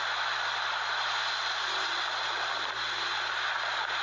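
Strong wind from a nearby tornado rushing steadily and loudly, with no let-up.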